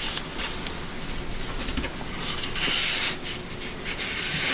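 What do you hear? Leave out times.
A sheet of paper being folded and creased by hand: intermittent rustling and sliding of the paper, with a few short sharp clicks as folds are pressed down.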